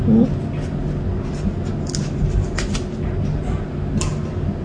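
Kitchen knife cutting the core out of a halved apple, giving a few short, crisp clicks and scrapes as the blade goes through the flesh. A brief wavering tone, the loudest sound, comes under half a second in.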